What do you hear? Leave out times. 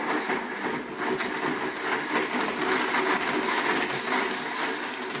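Blendtec 570 blender running its smoothie cycle, the blades crushing ice and frozen fruit with a clattering, crunching noise over the motor.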